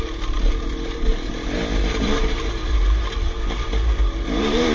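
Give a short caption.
Enduro motorcycle engine recorded on board, revving up and down repeatedly as the bike picks its way over rocks.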